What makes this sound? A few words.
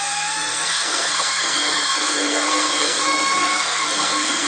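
hand mixer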